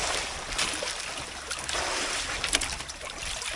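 Wind on the microphone and sea water washing around a small boat, over a low steady rumble.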